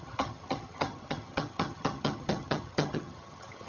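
Index and middle fingertips tapping on a tabletop as they 'walk' across it: about fourteen faint, light taps that quicken slightly and stop about three seconds in.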